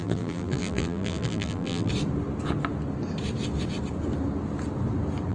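Bristle paintbrush scrubbing thick block printing ink into the ridged cardboard of a collagraph printing plate: quick, irregular scratchy strokes, several a second.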